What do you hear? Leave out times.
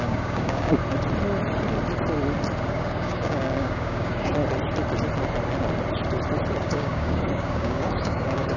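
Honda ST1300 Pan European's V4 engine running steadily at low town speed, with road and wind noise, heard from the rider's position.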